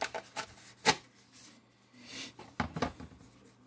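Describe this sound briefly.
Metal hand tools and small engine parts clinking, tapping and rubbing against each other on a workbench.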